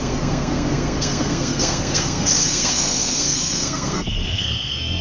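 Automatic bitumen bag-filling and packaging line running with a steady mechanical din. Air hisses from its pneumatic actuators come twice, the second time for more than a second. Near the end, a steady high whine sets in over a low hum.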